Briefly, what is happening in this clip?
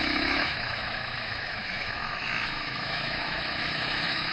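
Off-road motorcycle running steadily while riding along a dirt trail.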